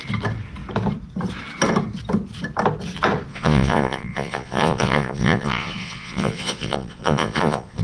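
Handling noise from an LED headlight bulb and its wiring being worked into a plastic headlight housing by gloved hands: irregular plastic clicks, taps and rubbing, with a few brief squeaks.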